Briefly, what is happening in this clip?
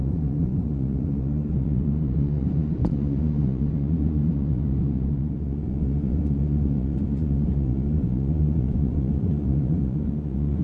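Steady low roar of an Airbus A320's jet engines and rushing air, heard inside the cabin during the climb after takeoff.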